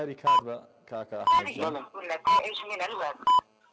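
Quiz-show countdown timer beeping once a second, four short high beeps, with a voice talking between them.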